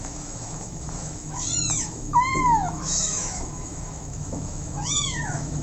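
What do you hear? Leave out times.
Young kittens mewing several times in short, high calls that rise and fall in pitch.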